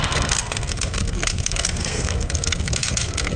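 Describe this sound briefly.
Rain falling: a dense, steady patter of drops ticking over a soft hiss, with a few louder single drops.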